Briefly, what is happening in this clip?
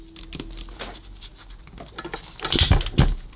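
Small metal parts of a Facit C1-13 mechanical calculator clicking and rattling as its mechanism is worked by hand, irregularly, with a few louder knocks spread through and a faint hum coming and going.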